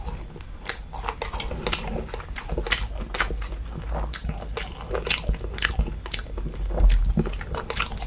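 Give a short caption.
Close-miked chewing of spicy braised octopus and baby octopus: dense, irregular wet clicks and squelches.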